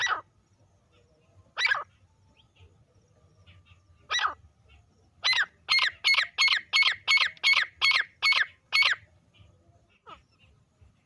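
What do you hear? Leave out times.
Female grey francolin (teetar) calling.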